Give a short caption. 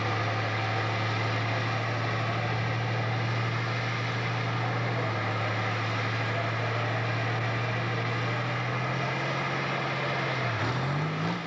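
Pulling tractor's engine running at steady revs.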